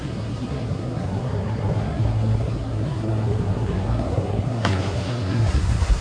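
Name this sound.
motorboat engine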